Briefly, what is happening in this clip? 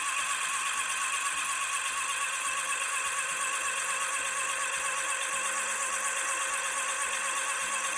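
Starter motor cranking a Classic Mini Cooper S A-series engine with its spark plugs out, a loud, steady whirring with no compression pulses as the engine spins freely. It is turning the engine over to check that the replacement oil pump builds oil pressure.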